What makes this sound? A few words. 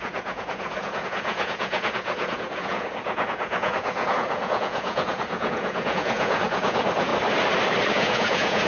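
steam train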